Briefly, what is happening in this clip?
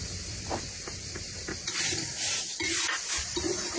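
Metal spoon stirring a yellow mixture in a ceramic bowl.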